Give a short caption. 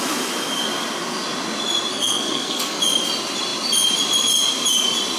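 New York City Subway 1 train pulling into an underground station. Its rumble grows steadily louder as it approaches.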